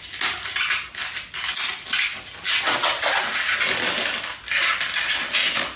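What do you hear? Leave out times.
Inflated white latex modelling balloon squeaking and rubbing under the fingers as it is twisted and pinched into a small round bulb.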